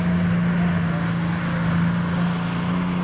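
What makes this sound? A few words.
tractor engine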